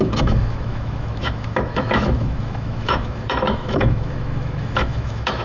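Open-end wrench clicking and clinking against a threaded cooler-line fitting in a radiator tank as it is worked tight: a dozen or so irregular sharp metallic taps over a steady low hum. The fitting on the new aftermarket radiator was found loose and is being snugged down.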